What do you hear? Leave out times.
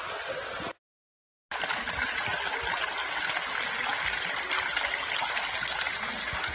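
Sulfur hot-spring water pouring from a pipe spout into a bath, a steady splashing.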